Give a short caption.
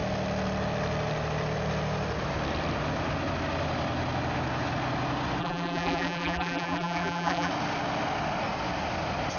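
Tatra 8x8 trial truck's diesel engine working hard under load as it pushes through mud and water, its tyres churning the mud.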